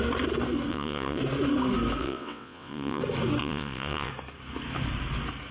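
Racing pigeons cooing softly, low pulsing coos that come and go, with a few faint clicks.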